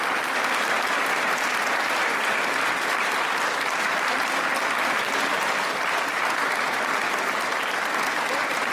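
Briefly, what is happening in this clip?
An audience applauding.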